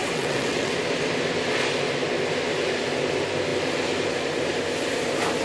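Steady running noise of a moving passenger train heard from inside the carriage: an even rumble of the wheels on the track and the coach around them, with no change in level.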